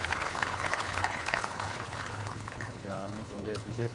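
Spectators' applause, a fairly dense patter that fades away over the first two seconds or so; a voice speaks briefly near the end.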